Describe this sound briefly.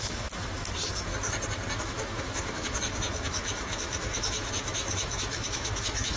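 A coin scratching the coating off a lottery scratch-off ticket.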